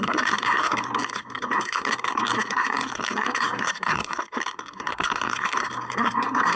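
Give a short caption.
Underwater camera housing and jig rig rattling, scraping and knocking as the rig is jerked and tugged on the fishing line at depth, in irregular clicks over a steady hiss.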